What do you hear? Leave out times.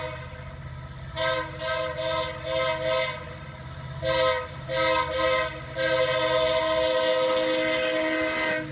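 A loaded coal train's EMD SD70ACe diesel locomotives rumble as they approach.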